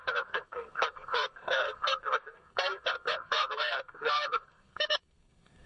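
A man's voice coming through a handheld walkie-talkie's speaker, thin and narrow-sounding, followed about four and a half seconds in by a short beep as the transmission ends.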